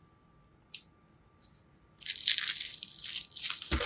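Clear plastic shrink wrap crinkling and crackling as a wrapped box is handled, starting about two seconds in after a near-quiet stretch with a few faint ticks; a low thump or two near the end.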